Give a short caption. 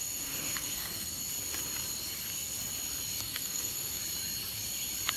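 Steady, high-pitched insect chorus: several thin, unbroken tones over a faint hiss.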